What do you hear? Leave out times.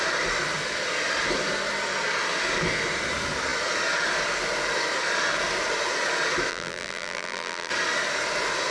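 Electric hand mixer switched on and running steadily, its beaters whisking a thick batter in a stainless steel bowl.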